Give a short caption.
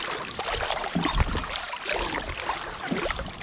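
Shallow river water splashing and sloshing against a camera held at the surface, with scattered small knocks.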